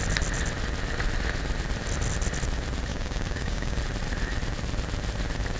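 Yamaha XJ6 Diversion motorcycle's 600 cc inline-four running with a low, steady rumble at slow riding speed, picked up by a camera mounted on the bike.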